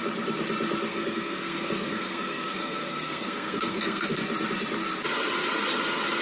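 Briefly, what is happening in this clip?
Onions sizzling as they fry in hot oil in a pot on an induction cooktop, a steady hiss.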